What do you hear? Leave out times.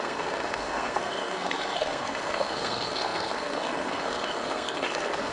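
Steady rush of running water, with short bird calls now and then.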